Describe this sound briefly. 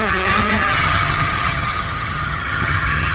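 Motocross bike engine heard from on board, the pitch repeatedly climbing and dropping as the throttle is opened and closed through the track.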